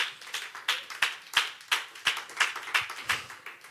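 Steady rhythmic hand clapping, about three claps a second, stopping shortly before the end.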